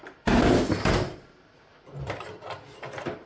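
Desktop PC tower case tipped over and laid down on its side: a sudden loud clatter about half a second in, followed by lighter handling and knocking noises.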